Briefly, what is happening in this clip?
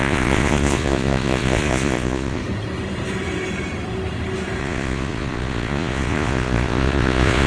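Canadian National freight train's covered hoppers and tank cars rolling past close by: a continuous low rumble with the clickety-clack of wheels over rail joints.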